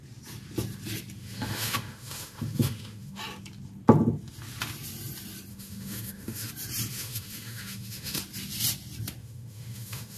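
Thin disposable plastic glove rustling and crinkling as it is pulled onto a hand, with one sharp tap about three and a half seconds in.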